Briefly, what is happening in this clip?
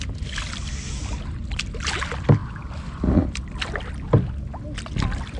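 Kayak paddling.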